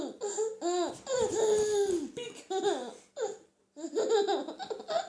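A baby laughing: high-pitched giggles that come in four or five short bursts with brief pauses between them.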